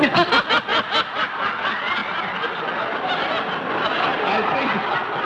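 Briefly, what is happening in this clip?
Laughter on a live studio set.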